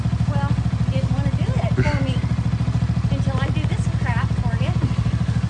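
An engine idling steadily, with an even, rapid pulse that does not change, and faint voices over it.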